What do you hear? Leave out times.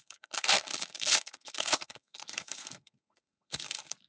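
Foil trading-card pack being torn open by hand.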